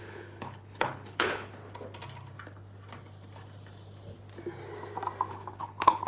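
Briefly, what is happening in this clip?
A plastic paint cup being scraped out.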